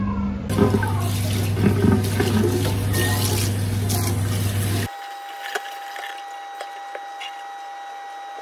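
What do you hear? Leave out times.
Tap water running and splashing in a stainless steel kitchen sink as it is washed down with a cloth, over a low hum.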